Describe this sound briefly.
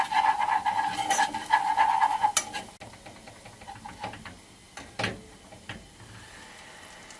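Cooking in a small saucepan on a gas stove.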